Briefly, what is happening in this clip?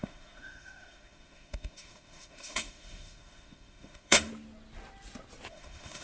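Chickens clucking faintly.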